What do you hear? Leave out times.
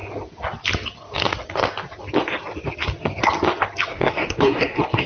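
Close-miked chewing of rice and spicy quail curry eaten by hand.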